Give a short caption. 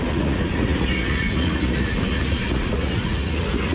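A train rolling past at close range: a loud, steady rumble and rattle of wheels on rails, with a high-pitched wheel squeal running through it.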